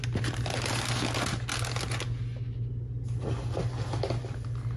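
Plastic and cellophane packaging crinkling as it is handled, with sharp clicks, busiest in the first two seconds; a few faint rustles and ticks follow.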